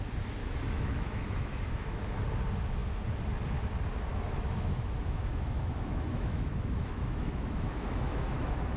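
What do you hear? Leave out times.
Steady rumble of a car driving along a road, with tyre and road noise mixed with wind buffeting the camera's microphone.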